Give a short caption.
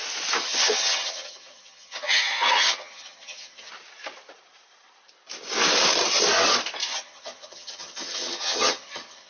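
Cardboard shipping box being opened: packing tape cut and torn and the cardboard flaps and packing rustling and crinkling, in several separate bursts.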